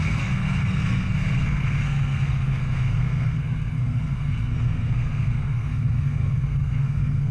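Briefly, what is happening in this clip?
2005 Pontiac GTO's LS2 V8 running steadily at low revs, heard from inside the cabin.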